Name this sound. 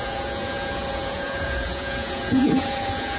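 room hum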